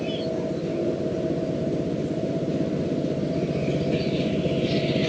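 Miniature railway locomotive approaching along its track, its running sound growing steadily louder as it nears, with a rising hiss from the wheels on the rails joining about halfway through.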